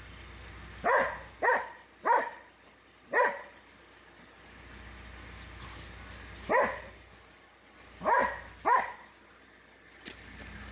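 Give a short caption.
Blue Lacy dog barking at a raccoon it has cornered: about a dozen short, sharp barks, irregularly spaced, some coming in quick pairs.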